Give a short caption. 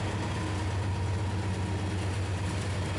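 Norfolk Southern freight train passing.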